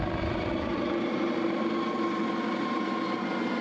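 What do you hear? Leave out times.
Helicopter in flight: a steady whine of several held tones with a rushing noise beneath.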